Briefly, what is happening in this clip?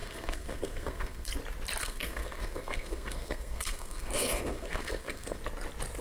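A person eating close to the microphone: biting pieces of saucy skewered food and chewing, with wet smacking and crunching.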